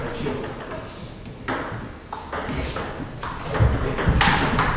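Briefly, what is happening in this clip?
Table tennis rally: the ball clicks sharply in quick succession as it hits the paddles and the table.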